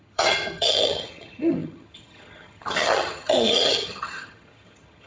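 Steel serving spoon clinking and scraping against a stainless steel bowl and plates. There are several short, ringing clatters, grouped around half a second in and again around two and a half to three and a half seconds in.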